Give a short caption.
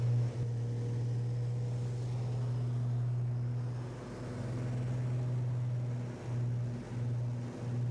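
Twin Rolls-Royce Merlin V12 engines of a de Havilland Mosquito, heard from inside the cockpit in cruise.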